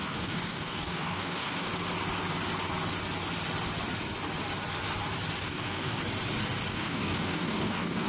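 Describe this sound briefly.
CNC wood lathe running, its motors humming under a steady hiss as the spinning wooden workpiece is turned and sanded by rotating abrasive brush heads.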